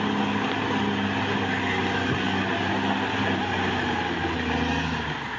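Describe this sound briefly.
Caterpillar D6R XL bulldozer's diesel engine running hard under load.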